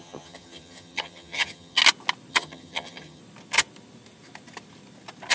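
Metal bar clamps being set and tightened on a glued-up stack of wood boards: a series of sharp metallic clicks and knocks, about seven of them at irregular spacing, cutting off abruptly just before the end.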